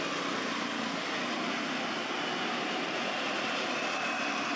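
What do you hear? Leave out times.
Steady rushing outdoor background noise.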